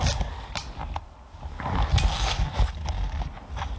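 Handling noise from a handheld camera being moved: clicks and rustles over low thumps on the microphone, in two clusters, at the start and again around two seconds in.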